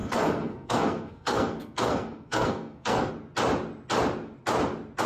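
Gunfire in an indoor shooting range: about ten shots at an even pace of roughly two a second. Each shot has a short echo off the range walls.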